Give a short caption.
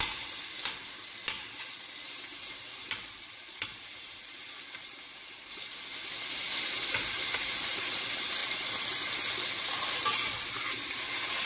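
Ground beef and chopped onion sizzling in oil in a stainless steel pot, with a steady frying hiss. A metal spoon stirring them knocks against the pot a dozen or so times, in sharp clicks.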